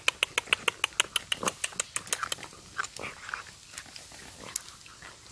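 Several cats crunching dry kibble: a quick run of crisp crunches, about six or seven a second. The crunching thins out midway and picks up again near the end.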